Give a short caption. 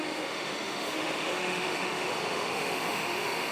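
Bobcat E10z mini excavator's small diesel engine running steadily under load as its hydraulic arm digs and swings buckets of sand, with an occasional short knock.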